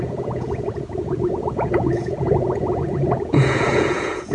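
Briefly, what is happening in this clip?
Steady bubbling and gurgling of air blown through a drinking straw into a glass of milk.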